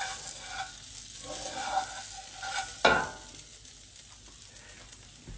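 Spatula scraping and scooping egg in a frying pan with a light sizzle, and a sharp knock about two and a half seconds in.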